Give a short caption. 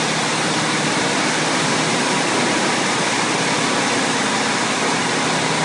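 LeisuWash touch-free car wash's overhead arm spraying high-pressure water over a foam-covered car, the rinse that clears the foam: a loud, steady hiss of spray with a low hum beneath.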